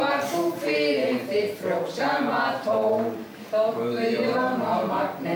neoscenes: practice for Jon's 80th